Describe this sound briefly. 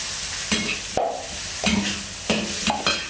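Fried rice sizzling in a cast iron wok while a metal spatula stirs and scrapes through it.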